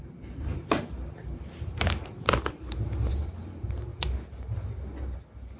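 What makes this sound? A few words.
plastic toy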